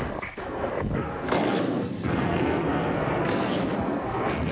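Battle sounds of gunfire and explosions: several sharp shots and blasts over a continuous rumbling din.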